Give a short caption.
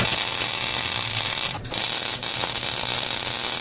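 MIG welding arc crackling on steel.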